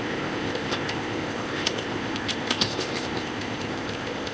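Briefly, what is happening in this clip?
Hot oil sizzling and bubbling steadily in a kadai as fried onion kachoris are lifted out, with a few light metal clinks of a wire skimmer against the pan.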